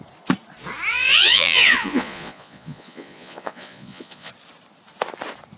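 A cat's drawn-out yowl, rising and then falling in pitch over about a second and a half. Scattered faint clicks and rustles come before and after it.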